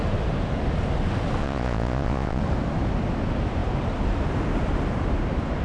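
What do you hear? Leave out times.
Steady rush and roar of water from Målselvfossen, a large river waterfall with rapids.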